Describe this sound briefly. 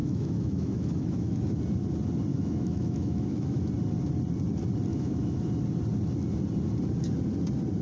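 Jet airliner cabin noise heard from a window seat over the wing during the climb after takeoff: a loud, steady, deep rush of engine and airflow.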